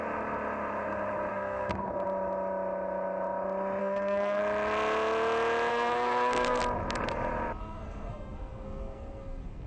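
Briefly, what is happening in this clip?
Ferrari F12 Berlinetta's naturally aspirated front-mounted V12 running under way, heard loud at the twin tailpipes with its exhaust valves held open by disconnected vacuum pipes.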